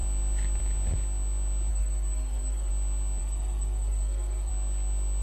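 Background noise of a home recording: a steady low electrical hum with a thin high whine above it, and a single faint click about a second in.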